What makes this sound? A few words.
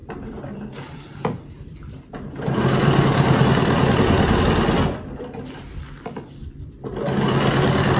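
sewing machine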